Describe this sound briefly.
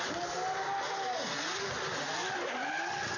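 Drift car engines revving hard, the pitch sweeping up and down over and over as the cars slide sideways, with tyres squealing and screeching.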